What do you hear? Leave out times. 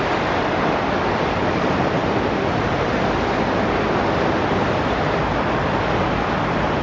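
Steady, even rushing noise of wind and harbour water, with no distinct events.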